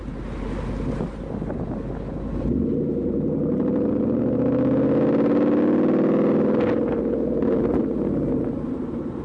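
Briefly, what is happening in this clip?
2013 Ford Mustang GT's 5.0-litre Coyote V8 heard at the Borla S-Type axle-back exhaust tip while driving: a low rumble at cruise.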